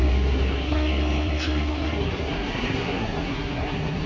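Coach bus diesel engine running smoothly as the bus pulls away, a deep rumble that is strongest at first and fades over the next two seconds as it drives off.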